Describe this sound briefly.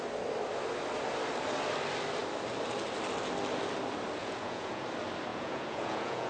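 A pack of Econo Bomber dirt-track race cars running at racing speed under green. The engines swell and ease as the field comes around the track past the stands.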